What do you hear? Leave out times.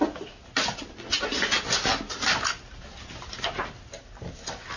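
Paper and plastic packing material rustling and crinkling as it is pulled off and handled.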